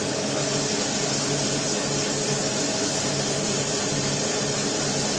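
Homemade electric cargo quadricycle on the move on a wet road: a steady hum from its two 350 W electric motors over a constant hiss of tyres on the wet surface.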